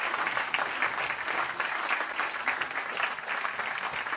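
Audience applauding: a steady round of many hands clapping at once.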